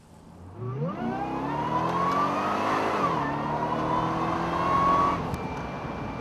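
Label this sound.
car engine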